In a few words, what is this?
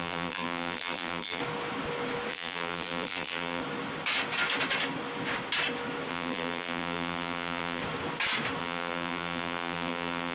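welding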